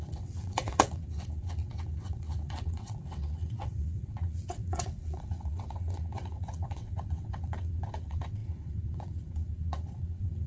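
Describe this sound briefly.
Scattered small clicks and taps of a screwdriver and wire being worked into a relay socket's screw terminal.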